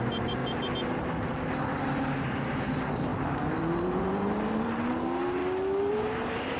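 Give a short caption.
Yamaha YZF-R6 sport bike's inline-four engine running at speed over wind rush.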